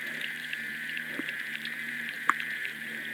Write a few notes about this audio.
Hydrophone in the water near the shore of Sartai lake. In the begining it even catches the sound of some grass cutter machine nearby....